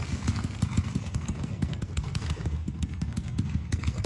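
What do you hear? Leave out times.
Fireworks cakes firing rapid volleys of comets: a dense stream of launch pops over a hissing rush.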